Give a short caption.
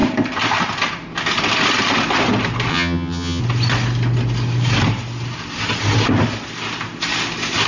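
Frozen meat being taken out of a freezer.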